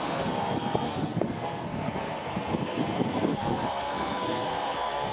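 An engine running steadily, dropping off near the end.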